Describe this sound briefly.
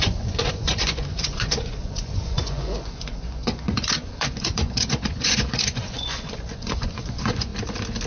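Hand ratchet with an extension and 10 mm socket clicking in quick runs as nuts and a bolt are loosened, mixed with metal tool clinks.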